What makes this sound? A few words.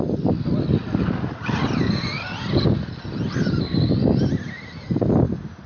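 RC car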